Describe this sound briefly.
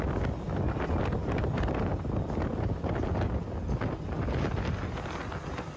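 Wind rushing and buffeting hard on the microphone aboard a center-console boat running fast over open water, with the boat's running noise beneath it.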